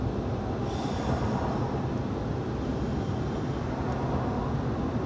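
Steady road and engine noise inside a moving car's cabin, with a brief rise in hiss about half a second in.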